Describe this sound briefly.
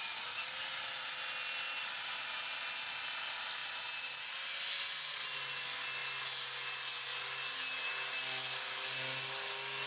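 Electric angle grinder with a wire cup brush running steadily against a rusted steel caboose roof, stripping paint and rust.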